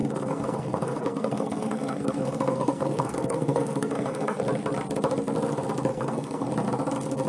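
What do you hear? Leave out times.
Two HEXBUG nano toy bugs buzzing steadily, their small vibration motors shaking them along the plastic track.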